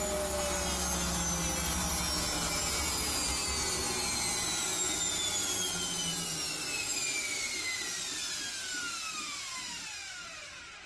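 Front-loading washing machine spinning a puffer jacket and winding down at the end of its spin: the motor and drum whine falls steadily in pitch as the drum slows, and the sound fades away near the end.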